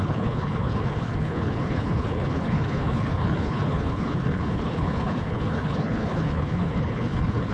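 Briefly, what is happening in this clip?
John Deere 6155R tractor's six-cylinder diesel running steadily under load while pushing a front snow plow through snow, with a thin whine that drifts up and down in pitch throughout.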